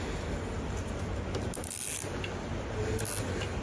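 Nylon zip tie being pulled through its locking head around a cable bundle. It gives a short zip about two seconds in and a weaker one just past three seconds.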